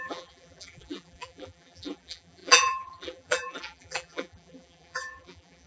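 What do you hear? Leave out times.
A metal fork and spoon clinking against a ceramic bowl during eating: a series of short clinks, some ringing briefly.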